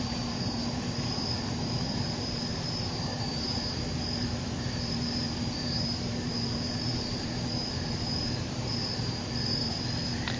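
Crickets chirping in a steady high-pitched chorus over a low steady hum, with one faint tick near the end; the sound cuts off suddenly just before the end.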